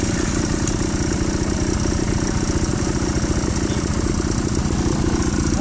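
Trials motorcycle engine idling steadily, a close, even low pulse with no revving.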